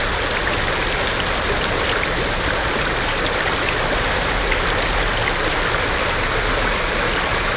Mudan River, Shuangxi Dist., New Taipei City - Stream
New Taipei City, Taiwan, 29 June 2012